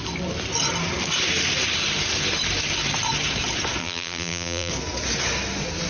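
Fried eggs and thin slices of beef sizzling in a hot iron serving pan, with a few light clinks of a fork against the pan.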